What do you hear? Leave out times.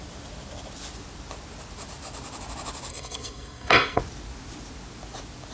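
Watercolour pencil leads scratching faintly and steadily across sketchbook paper during colouring.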